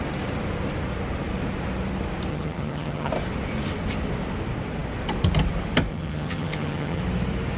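Steady rumble of vehicle engines and traffic at a petrol station, with a few sharp clicks about five to five and a half seconds in.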